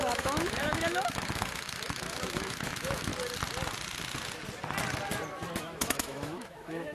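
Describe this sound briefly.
Paintball markers firing in rapid strings of shots, several players at once, with shouting voices over the gunfire.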